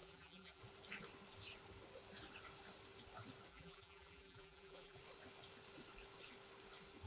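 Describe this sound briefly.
Chopped garlic and onion sizzling in hot oil in a pot, a steady high hiss dotted with small pops.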